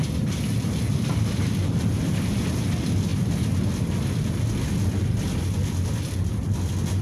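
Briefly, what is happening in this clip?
KTM-5M3 (71-605) tram running along the line, heard from inside the car: a steady rumble of wheels on rails and running gear.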